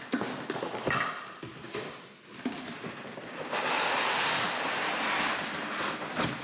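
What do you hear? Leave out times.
Unboxing a crock pot: cardboard box flaps and molded pulp packing handled with a few knocks and scrapes.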